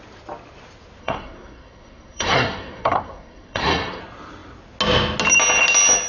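Ball-peen hammer striking a serrated jaw plate to set it onto an old vise jaw: a series of sharp metal knocks, light at first, then a quick run of blows about two thirds of the way through that rings, and two more blows near the end.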